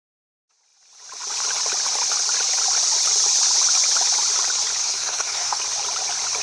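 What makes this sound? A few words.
stream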